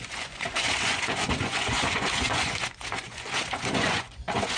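Aluminium foil crinkling as hands fold and press it over a roast lamb leg in a disposable foil tray. It comes in irregular rustles, with short pauses about three seconds in and again near the end.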